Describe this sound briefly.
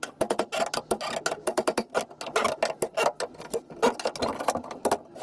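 Hammer tapping a flat pry bar wedged into the joint of a wooden kitchen cabinet, prying its particleboard side panel off.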